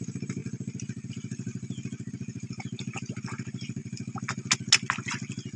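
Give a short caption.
A small engine running steadily in the background, its even pulsing unbroken.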